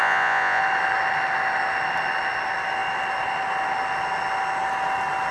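Model freight train cars rolling past on the track: a steady hiss of small metal wheels on rail, with a thin steady whine on top, easing slightly in loudness.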